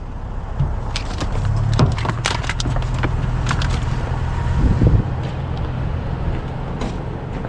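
Electrical cords and their plugs being pushed into a plastic tote, giving scattered clicks, knocks and rustles. A vehicle engine runs with a steady low hum under them from about one and a half seconds in.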